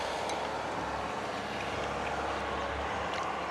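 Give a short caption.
Eating sounds at a close microphone.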